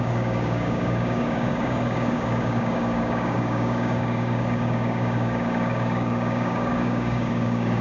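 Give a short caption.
Cessna 182T's six-cylinder Lycoming IO-540 engine and propeller at full takeoff power, a steady drone heard inside the cabin through the takeoff roll, lift-off and climb.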